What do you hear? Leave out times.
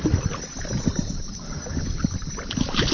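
Water splashing and sloshing with scattered small knocks and handling noise, as a hooked smallmouth bass is brought in and landed.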